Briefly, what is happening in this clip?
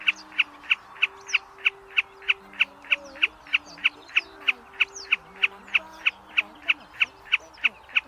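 Snipe calls.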